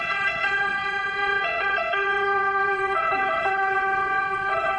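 Italian ambulance's two-tone siren sounding loudly, stepping back and forth between a high and a low pitch.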